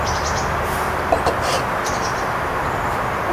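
Steady outdoor background noise with faint high chirping through the middle, and one small soft click just under one and a half seconds in.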